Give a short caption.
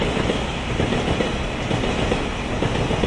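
Freight train passing, its wheels clattering steadily over rail joints.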